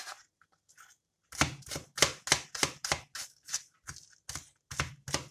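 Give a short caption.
Kitchen knife slicing an onion thinly on a plastic cutting board.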